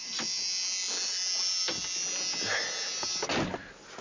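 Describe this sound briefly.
Pickup truck door latch clicking as the door is pulled open.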